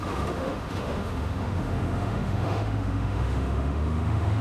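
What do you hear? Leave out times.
Cars and a flatbed tow truck driving slowly past one after another, engines running with a steady low drone.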